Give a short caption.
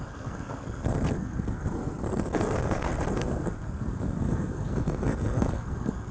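Strong gusty storm wind buffeting the microphone: a loud, uneven rush, heaviest low down.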